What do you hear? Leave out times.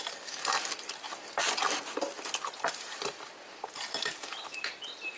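Wooden spoon stirring thick, undiluted condensed cream soup in a glass bowl. It makes soft, irregular scraping sounds, with now and then a sharp tap of the spoon against the bowl.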